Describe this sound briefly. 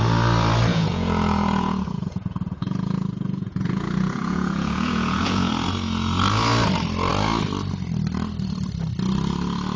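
Small dirt bike's engine revving up and down repeatedly as it is ridden, the pitch rising and falling with the throttle.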